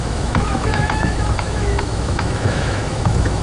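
Typing on a computer keyboard: about a dozen faint key clicks at an uneven pace, over a low steady hum.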